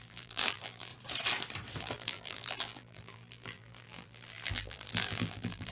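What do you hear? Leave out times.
Foil trading-card pack wrappers crinkling in quick, irregular rustles as packs of Topps Chrome Sapphire Edition baseball cards are opened and the cards handled.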